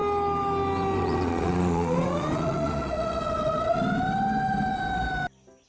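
Fire engine siren wailing over a low engine rumble: one loud tone sinking slowly in pitch, then winding back up about one and a half seconds in and holding high. It cuts off suddenly near the end.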